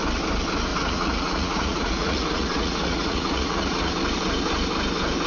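Diesel engine of a loaded Mitsubishi Fuso dump truck idling steadily, an even low throb.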